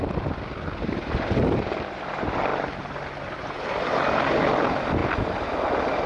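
AH-64E Apache attack helicopter flying past, its rotor and turbine noise swelling about three and a half seconds in and then easing.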